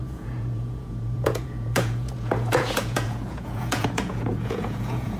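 Small hard-plastic Shopkins toy figures and the plastic display case clicking and tapping as they are handled on a granite countertop: a string of sharp clicks, mostly between about one and a half and four seconds in, over a low steady hum.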